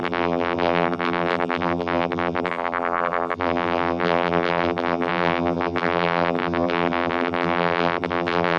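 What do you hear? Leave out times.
Radio receiver static from the NanoSail-D2 CubeSat's telemetry beacon.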